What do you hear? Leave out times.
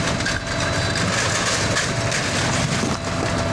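Demolition crane with a clamshell grab, its engine running steadily with a low hum, while debris crashes and clatters as the building is pulled down.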